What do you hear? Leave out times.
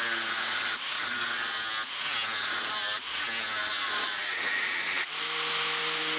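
Electric arc welder laying a continuous weld on steel angle bracing: a steady hiss.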